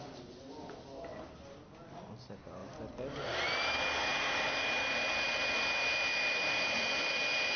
Joyería Ginna, Mompós, Bolívar, Colombia - Joyero
Un joyero del taller de la joyería Ginna trabaja los últimos retoque de una pulsera de plata.